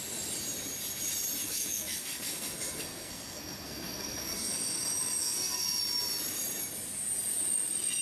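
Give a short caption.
Freight cars rolling past on a curve: a steady rumble of steel wheels on rail, with brief high-pitched wheel squeals coming and going at several different pitches.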